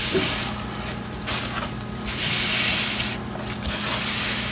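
Soft rustling and scraping of paper towels as the painted board is slid and turned on them by gloved hands, in several bursts, the longest in the middle.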